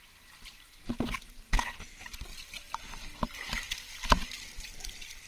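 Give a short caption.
Handling noise from a handheld phone being moved about: several sharp knocks and rubs against a steady wash of water sound.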